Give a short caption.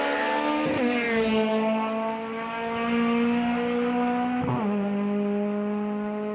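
Honda Civic race car's K20 four-cylinder engine revving hard as it passes close by at speed. The engine note holds high and drops briefly a few times as the car changes up through the gears.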